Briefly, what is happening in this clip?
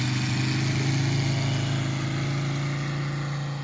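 NGH GF 150 engine of a 1/3-scale Sopwith Pup model biplane, turning a 32x10 two-blade propeller, opened up to full throttle for the takeoff run.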